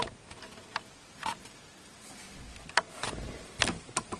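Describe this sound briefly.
Brick-built Lego NES console model being handled and shifted on a wooden tabletop: irregular light plastic clicks and knocks, a dozen or so spread through the stretch.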